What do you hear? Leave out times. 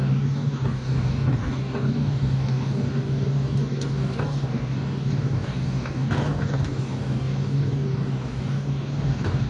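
Hydraulic excavator's diesel engine running steadily under load while the bucket digs soil, heard from inside the cab, with a few scattered clicks and knocks.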